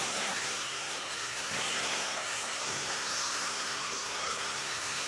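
Electric RC stadium trucks racing: a steady high hiss of motors and tyres on the track, with faint motor whines rising and falling.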